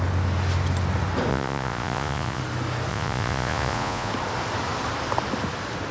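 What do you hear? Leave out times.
Road traffic: a steady roar of passing vehicles.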